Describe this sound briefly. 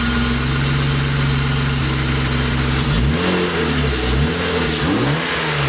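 BMW E36 325i's M50B25 straight-six starting on its newly fitted starter motor.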